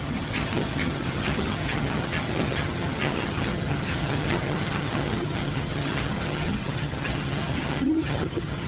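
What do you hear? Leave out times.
Train hauled by steam locomotive 50 622 running, heard from the moving train with wind on the microphone.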